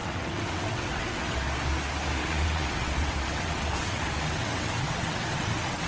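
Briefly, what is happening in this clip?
Steady rushing background noise with a low rumble underneath, with no sudden events.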